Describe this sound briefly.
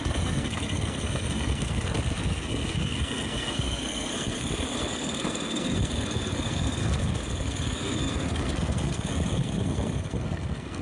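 ARRMA Granite Voltage RC monster truck driving on rough asphalt, heard from on board.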